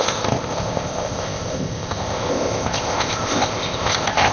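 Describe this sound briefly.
Hands handling a Panasonic HC-V380 camcorder: faint, scattered plastic clicks and rustles.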